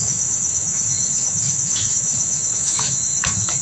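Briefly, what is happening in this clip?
Steady high-pitched insect chirring.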